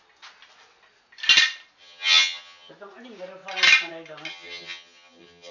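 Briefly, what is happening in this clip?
Workshop tools and hardware being handled.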